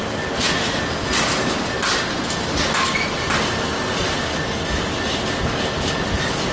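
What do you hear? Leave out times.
Empty intermodal container flat wagons of a freight train rolling past, wheels rumbling steadily on the rails.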